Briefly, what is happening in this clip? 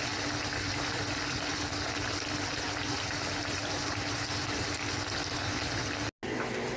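Battered squash nuggets frying in hot cooking oil in a pan: a steady, dense sizzle and crackle.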